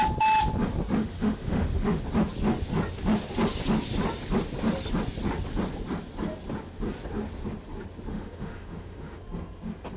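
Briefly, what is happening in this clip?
Steam locomotive whistle sounding several short blasts.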